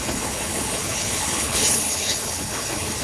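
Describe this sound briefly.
Intermodal freight train cars rolling past, with wheel squeal and rail clatter.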